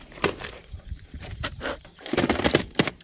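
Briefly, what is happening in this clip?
Irregular knocks, clunks and clicks of fishing gear being handled in an aluminium boat.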